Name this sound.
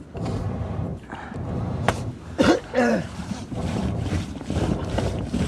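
butter churn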